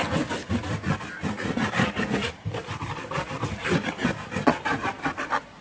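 Kittens' claws scratching against a cardboard box as they scrabble at its walls: a rapid run of rasping scrapes with a short break about two and a half seconds in, stopping about five and a half seconds in.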